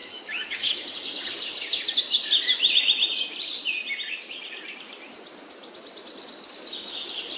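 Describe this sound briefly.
Birds chirping and singing together, many short calls and trills overlapping.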